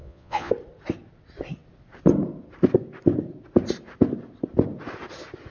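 A small dog giving a string of short, sharp play barks, about a dozen at irregular half-second gaps, while it bounces in a play bow.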